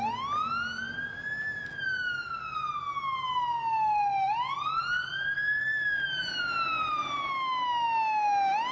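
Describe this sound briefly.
Emergency vehicle siren wailing loudly.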